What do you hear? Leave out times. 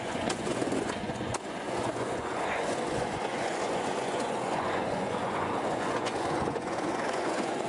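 Skateboard wheels rolling steadily over concrete and paving, a continuous rumbling roll with a few light clicks.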